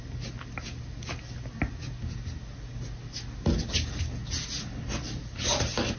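Graphite pencil scratching on paper in many short, faint strokes as a drawing is sketched. A single thump comes about two-thirds of the way through.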